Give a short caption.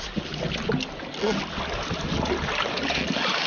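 Wind noise on the microphone, with water splashing and slapping against the boat's hull.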